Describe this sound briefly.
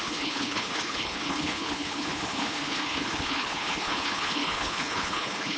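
Horizontal band sawmill running steadily: the even noise of its drive and band blade with a constant low hum, the blade cutting lengthwise through a squared timber.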